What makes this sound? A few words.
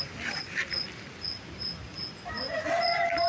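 cricket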